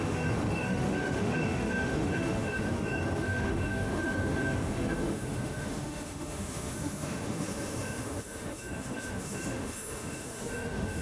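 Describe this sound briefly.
Autorack freight cars rolling past close by: a steady rumble and rattle of steel wheels on rail, with a thin steady high-pitched tone running over it.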